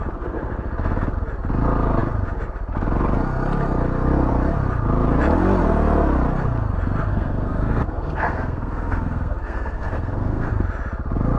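Beta ALP 4.0 dual-sport's single-cylinder four-stroke engine (Suzuki DR350-based) running at low speed under the rider. The revs rise and fall again around the middle.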